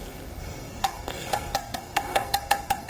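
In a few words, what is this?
spoon on glass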